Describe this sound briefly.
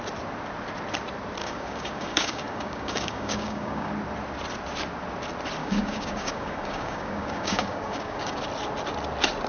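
Bonsai pruning scissors snipping twigs of a Lebanon cedar.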